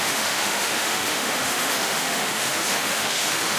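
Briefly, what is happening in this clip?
Heavy monsoon-season rain falling steadily and running off the edge of a corrugated metal roof.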